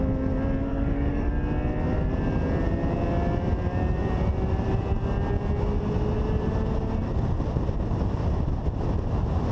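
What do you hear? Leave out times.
Mazda RX-7 rotary engine running hard on track, its pitch climbing through the gears and dropping back at several shifts and lifts, over steady road and wind rush.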